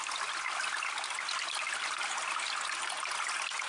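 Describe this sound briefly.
Aquarium water trickling and bubbling: a steady hiss dotted with many small pops and drips.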